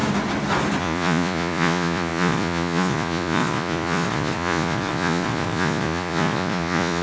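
A4 copy-paper cutting machine running: a steady mechanical drone with a regular clack about twice a second.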